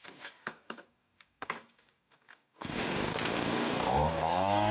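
Plastic clicks and knocks as the blower tube is handled. About three seconds in, the Wild Badger 26cc two-stroke leaf blower engine comes in loud, then about a second later it is throttled up with a rising whine and held at high revs.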